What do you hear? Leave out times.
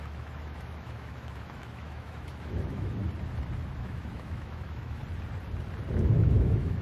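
Steady rain falling, with low rumbles of thunder.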